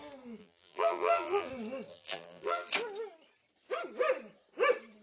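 An animal calling repeatedly in a string of short pitched calls, with two sharp clicks a little past halfway.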